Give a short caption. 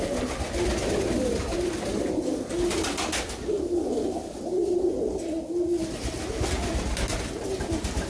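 A flock of Koros Tumbler pigeons cooing, many birds overlapping in a continuous low warble, with a few short sharp clicks here and there.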